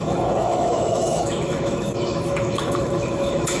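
A person quietly sipping milk tea from a mug, with a sharp click near the end.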